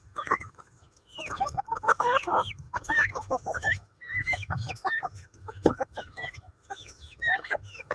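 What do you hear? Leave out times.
A flock of chickens clucking in short, overlapping calls, several birds at once, in bursts with brief gaps, and a few sharp clicks among them.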